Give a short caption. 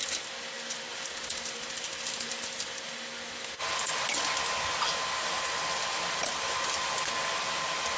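Light metallic clicks and taps of bicycle parts being fitted by hand, with a rear derailleur and a seatpost and saddle going onto the frame.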